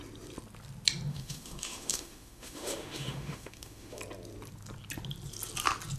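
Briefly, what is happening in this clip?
Close-miked biting and chewing of butter-sauce-soaked corn on the cob, with irregular crunchy bites and wet clicks.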